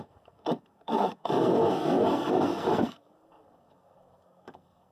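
A cordless drill bores a 3/4-inch drainage hole through a thick black plastic plant pot. It starts with a few short bursts, then runs for about two seconds as the bit cuts through the plastic, and stops about three seconds in.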